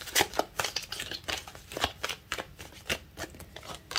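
A deck of tarot cards being shuffled and handled: a faint, irregular run of quick card snaps and slides, several a second.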